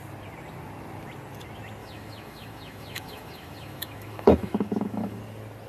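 A single sharp knock about four seconds in, then a few lighter knocks and rattles, as a brass powder measure is handled and set down on a wooden shooting bench while a muzzleloader is loaded. Before it, a bird gives a quick run of short falling chirps.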